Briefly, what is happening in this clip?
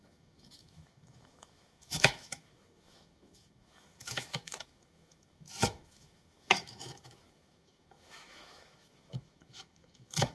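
Chef's knife slicing an onion on a plastic cutting board: sharp, irregular knocks of the blade hitting the board, in clusters with short pauses between.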